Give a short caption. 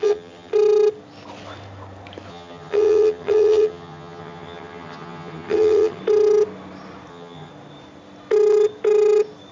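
Phone call ringback tone through a smartphone speaker.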